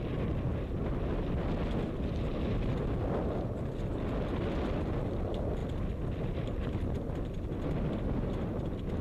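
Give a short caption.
A dog-drawn dryland rig rolling fast over a rough dirt trail, a steady loud rumble with scattered faint clicks, mixed with wind buffeting the microphone mounted on the rig.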